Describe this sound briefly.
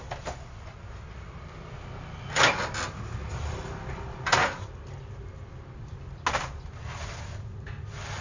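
Dry wood veneer sheets being handled.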